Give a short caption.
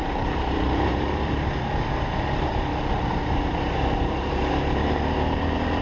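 Dual-sport motorcycle's engine running while riding on a dirt track, its pitch rising and falling with the throttle over a steady rumble.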